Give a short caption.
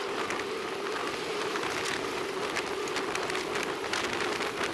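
Steady road and wind noise from a road bicycle riding on a concrete road, picked up by a saddle-mounted bike camera: a constant hum with many fine crackles and rattles from tyre and road vibration.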